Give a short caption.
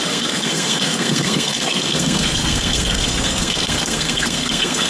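A thin stream of water from a pipe pouring steadily into a small fish pond, a constant splashing trickle.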